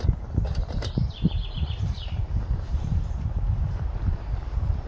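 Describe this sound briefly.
Light metal clicks and clinks as a folding BCB stove is handled and a metal camping kettle is set on it, over a steady low rumble.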